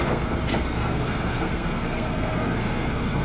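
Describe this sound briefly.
Steady low rumble of heavy construction machinery working on the site.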